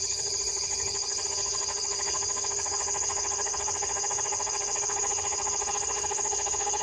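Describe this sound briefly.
Large brown cicada (Graptopsaltria nigrofuscata) singing: a loud, steady, unbroken buzz.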